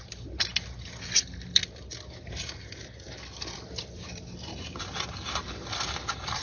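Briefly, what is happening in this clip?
A person chewing French fries close to the microphone, with wet mouth sounds and small clicks.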